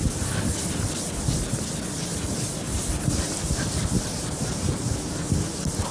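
Blackboard eraser rubbing chalk off a chalkboard: a steady scrubbing with scattered small knocks.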